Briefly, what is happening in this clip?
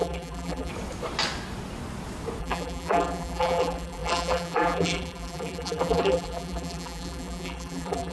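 Hand tools and steel parts clinking and knocking irregularly against the steel boom and lift cylinder of a skid steer loader during reassembly.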